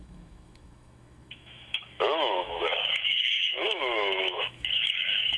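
A voice heard over a telephone line, thin and narrow, with a steady line hiss that comes in about one and a half seconds in.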